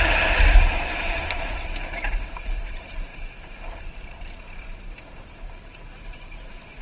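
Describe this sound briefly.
Wind rushing over a helmet-mounted camera and knobby tyres rolling on a dirt trail as a downhill mountain bike runs at speed, with a few knocks from the bike.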